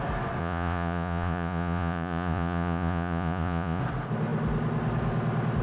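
Ship's generator engine running, a loud, steady mechanical drone. Its low hum grows stronger about two-thirds of the way in.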